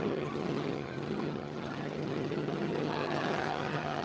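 Football stadium crowd noise, a steady, dense mass of fans' voices. A short low thud near the end comes as a shot is struck.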